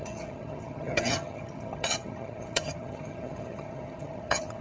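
Metal spoon clinking and scraping against a dinner plate while scooping food, four or five short separate clinks.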